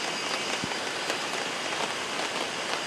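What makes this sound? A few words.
rain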